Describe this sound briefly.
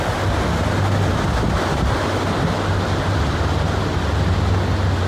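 Lake Erie waves breaking and washing onto the beach in a steady rush of surf, with a low rumble that comes and goes underneath.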